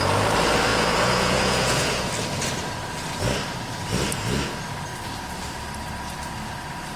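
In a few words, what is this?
diesel truck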